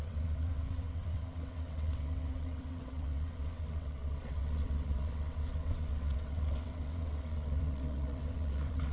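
A rock-crawling Jeep Wrangler's engine running at low revs: a steady low rumble, with a faint engine tone that rises and falls slowly as the throttle is worked.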